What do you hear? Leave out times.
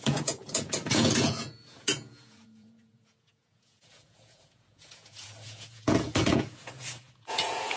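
Stainless steel exhaust manifold pipes clunking and knocking against each other and a steel-topped table as they are handled.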